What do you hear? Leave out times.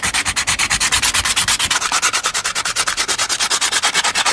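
A knife scraping and shaving inside a wooden spoon's bowl in scattered short strokes.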